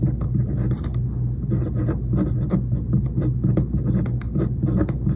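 Fine-tipped pen writing on a paper card: faint, quick scratching strokes as the words are written out, in an irregular rhythm.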